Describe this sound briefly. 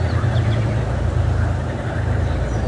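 Wind buffeting the microphone in a fluctuating low rumble, with small birds chirping over it in short repeated calls.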